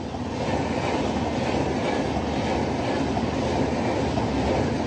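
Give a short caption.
An Indian Railways WAP-7 electric locomotive's horn dropping in pitch as it passes.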